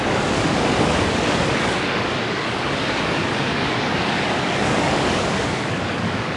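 Storm wind and heavy surf of a rough sea: a steady rushing noise that eases slightly near the end.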